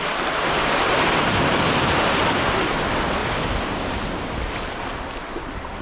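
Surf washing up the sand at the water's edge, a rushing swell that is loudest about two seconds in and slowly fades away.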